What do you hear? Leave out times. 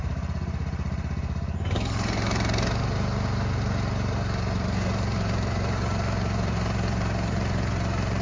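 An engine running steadily, with a couple of light clicks.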